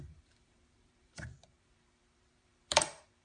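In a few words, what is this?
slime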